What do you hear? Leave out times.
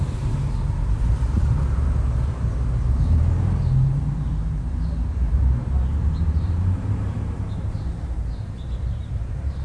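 Street ambience: a low, uneven rumble of road traffic.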